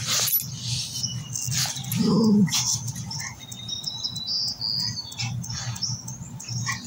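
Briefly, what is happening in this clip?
Near quiet, with faint clicks and rustles from small dogs moving on leashes over grass and dry leaves.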